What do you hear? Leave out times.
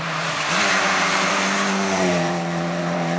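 Rally car engine heard from inside the cockpit, running hard at high revs, its pitch stepping down a few times as the driver shifts or brakes. Two surges of rushing tyre and road noise come over it.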